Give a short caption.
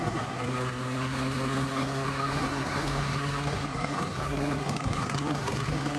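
Aprilia SR50's 50cc two-stroke engine running at a fairly steady speed while riding, with wind noise on the microphone.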